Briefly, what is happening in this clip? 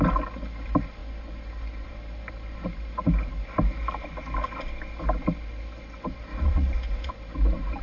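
Water lapping and slapping against a plastic sit-on-top kayak hull in a light chop.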